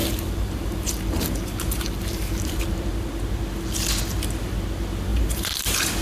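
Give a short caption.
Glossy slime being pulled and stretched by hand, giving sticky crackling sounds.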